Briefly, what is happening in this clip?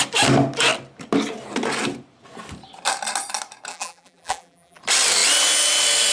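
Cordless drill and cordless screwdriver running in about five short bursts with a steady motor whine, drilling pilot holes and driving small brass screws into wood to fasten a brass latch. Short clicks and rattles of screws and handling come between the bursts.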